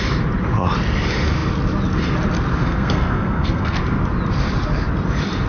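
Steady wind noise rumbling on the microphone, with a few faint ticks.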